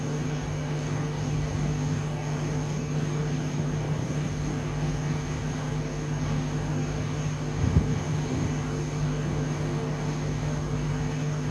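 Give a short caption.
Steady low electrical hum.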